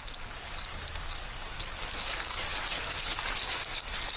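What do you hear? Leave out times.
A fire steel scraped to throw sparks onto a tuft of dry grass tinder, which flares and crackles briefly over wet kindling.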